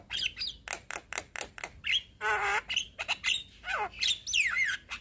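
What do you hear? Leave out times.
Young Javan myna (jalak kebo) singing in full voice: a fast, unbroken run of sharp clicks mixed with short chirping notes that glide up and down.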